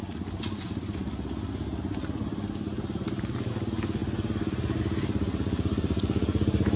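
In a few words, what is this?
motorcycle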